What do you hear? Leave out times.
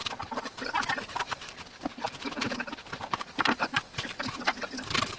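Chef's knife dicing Hokkaido pumpkin on an end-grain wooden cutting board: irregular taps of the blade through the firm flesh onto the board.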